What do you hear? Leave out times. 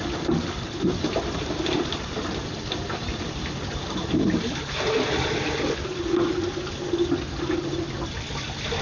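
Water running from an outdoor tap and splashing.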